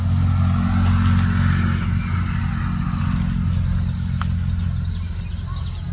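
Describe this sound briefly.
A low engine hum, steady in pitch, that slowly fades away.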